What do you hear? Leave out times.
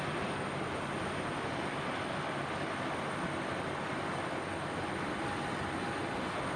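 Jet airliner engines running on the apron: a steady rumble with a thin high whine.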